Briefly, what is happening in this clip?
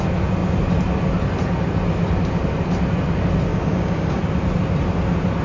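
Steady low rumble of commercial kitchen equipment at a dosa griddle.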